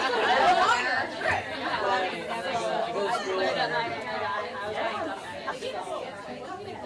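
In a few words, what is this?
crowd chatter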